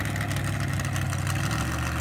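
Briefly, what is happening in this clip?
Dragster's carbureted V8 running through open header pipes at a lumpy idle.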